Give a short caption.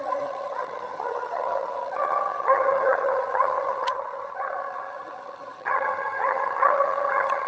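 Russian hounds in full cry on a hare's trail.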